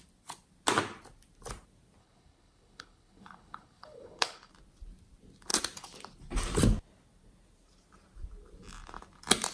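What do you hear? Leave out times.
Hands squeezing, tearing and kneading soft modelling clay and handling thin plastic cups: irregular crinkling, tearing and sticky crackling.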